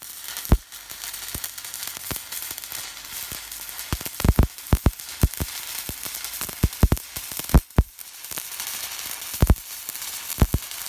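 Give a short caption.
Stick-welding arc from a mini inverter welder burning a 2.5 mm electrode.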